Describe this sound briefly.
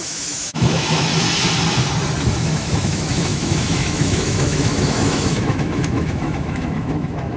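Steam hissing from a Peerless steam traction engine as its controls are worked.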